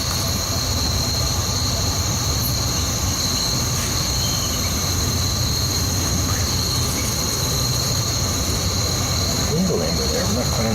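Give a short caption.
Insect chorus trilling steadily in two high pitches.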